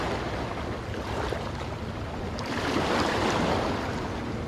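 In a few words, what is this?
waves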